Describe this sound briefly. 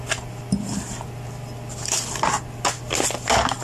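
Clear plastic toy packaging crinkling and tearing as it is opened and handled, with light clicks of plastic toy pieces.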